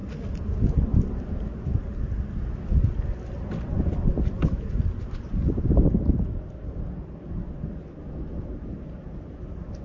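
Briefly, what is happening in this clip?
Wind buffeting the microphone, with a few sharp clicks.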